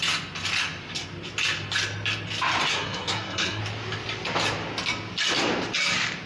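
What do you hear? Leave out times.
A steel trowel scraping and tapping on a granite tile, spreading or scraping off mortar. It makes a run of sharp clicks and short scrapes.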